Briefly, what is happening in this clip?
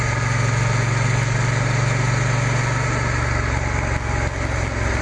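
Triumph T120 parallel-twin motorcycle engine running steadily at road speed.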